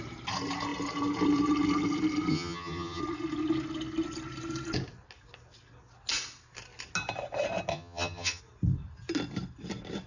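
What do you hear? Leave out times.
Cooled boiled water poured from a stainless steel pot into glass bottles, its pitch rising as each bottle fills.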